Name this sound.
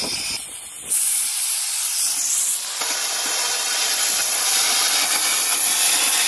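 metal work tools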